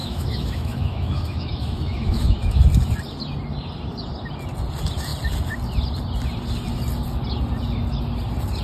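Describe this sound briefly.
A flock of young hens clucking softly as they forage, with small scratching and rustling ticks over a steady low rumble.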